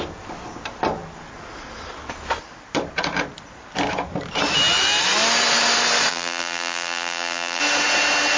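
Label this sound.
power drill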